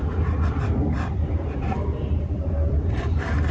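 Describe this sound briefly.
A knife sawing through a stacked bread sandwich with potato stuffing, heard as a series of faint, irregular scraping strokes over a low steady hum.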